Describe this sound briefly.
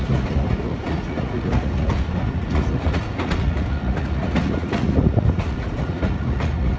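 Passenger train coach running along the track: a steady rumble with sharp clicks of the wheels over the rail joints, heard from the coach's open doorway.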